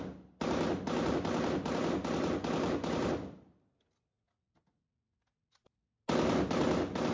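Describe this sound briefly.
POF CW39 rifle firing on full auto in long bursts, five in all, each a fast even run of shots, with two longer silent pauses between them.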